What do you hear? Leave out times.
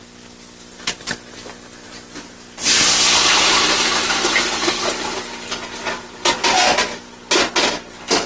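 Crushed tomatoes being poured into a pot of sautéed mirepoix.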